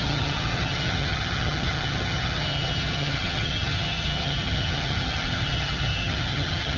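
Steady machine noise from a CNC router running, a constant whir with faint high tones and no change in pitch.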